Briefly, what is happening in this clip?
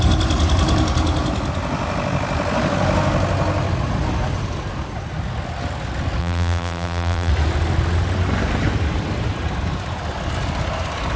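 A procession of farm tractors driving slowly past one after another, their engines running at low speed, each swelling and fading as it passes.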